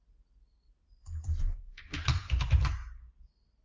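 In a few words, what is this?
computer mouse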